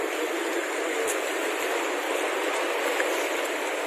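Steady rush of flowing creek water, an even hiss with no change in level.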